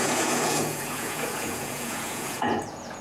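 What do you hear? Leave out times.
Bathroom basin tap running.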